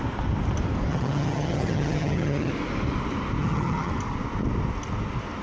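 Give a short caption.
Wind rumbling on the microphone of a camera riding along on a bicycle, with road traffic.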